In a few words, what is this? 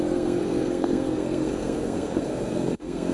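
hum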